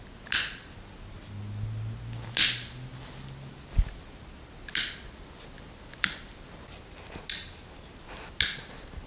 Sound effects > Objects / House appliances
Lamp Switch easy Recorded that sound by myself with Recorder H1 Essential / in office